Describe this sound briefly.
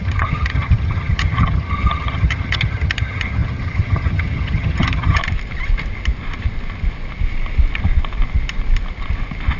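Mountain bike ridden fast over a dirt single-track trail: a steady low rumble of wind buffeting the camera microphone and tyres on the dirt, with frequent clicks and rattles from the bike jolting over bumps.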